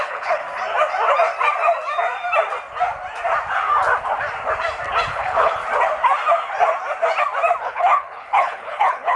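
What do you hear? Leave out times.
Hunting dogs yelping and whining without a break, many short high yips crowding over one another.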